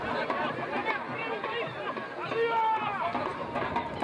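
Several voices shouting and calling over one another at a rugby match, with one louder, drawn-out call a little after halfway.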